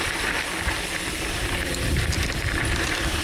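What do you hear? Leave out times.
Mountain bike rolling fast down a dry dirt trail: tyres crunching on loose gravel, chain and frame rattling, clicking, and heavy wind rumble on the action camera's microphone.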